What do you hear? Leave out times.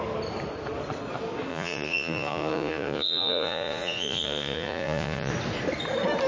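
Futsal play on a wooden sports-hall floor: sneakers squeak in short, high chirps while players shout to each other and the ball is kicked and bounces on the boards.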